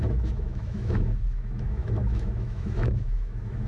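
Coxed racing eight under way: wind rumbling on the boat-mounted microphone, with a clunk and splash from the oars repeating at each stroke, about one stroke every two seconds.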